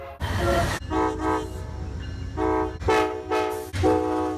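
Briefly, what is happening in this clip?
A series of diesel locomotive air horn blasts, each a chord of several notes, some short and some long, over the low rumble and wheel clatter of passing trains. Most come from Amtrak GE P42DC Genesis passenger locomotives.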